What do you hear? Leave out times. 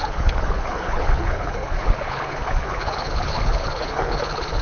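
A shallow rocky mountain stream rushing and splashing over stones, a steady hiss of water.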